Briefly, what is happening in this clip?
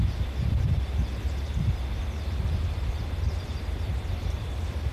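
Outdoor ambience.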